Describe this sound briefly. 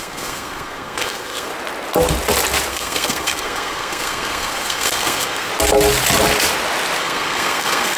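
Dry dead wood cracking and snapping as branches are broken for firewood.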